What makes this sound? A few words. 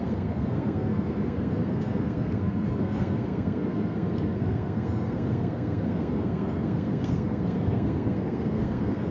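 altar vessels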